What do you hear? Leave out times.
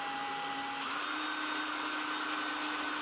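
Electric drill spinning a cylinder hone inside the oiled cylinder bore of a Briggs & Stratton engine, deglazing the cylinder wall.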